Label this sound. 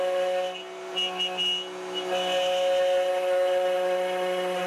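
router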